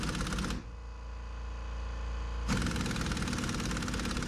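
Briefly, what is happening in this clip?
Impact wrench hammering on a nut to pull a new wheel stud into the hub.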